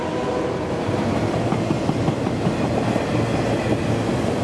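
Enclosed autorack freight cars rolling by: a steady noise of steel wheels on rail, with many small clicks and rattles.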